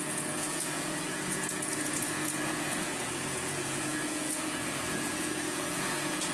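1982 Hoover Senior U4064 upright vacuum cleaner running steadily over a shaggy rug, its motor holding one steady hum, with a few light ticks. It is running okay, with the belt and brush roll working.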